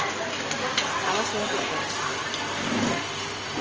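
Indistinct chatter of several voices with a steady low hum underneath, and a short spoken "oh" about a second in.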